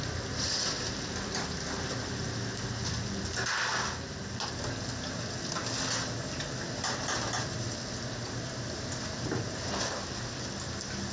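Chicken deep-frying in a vat of oil, a steady sizzle, with metal utensils or a frying basket scraping and clanking now and then, loudest about three and a half seconds in. A steady low hum runs underneath.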